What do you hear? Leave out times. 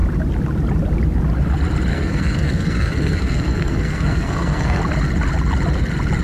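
Steady low rumble of wind and water against the rocks at the shoreline.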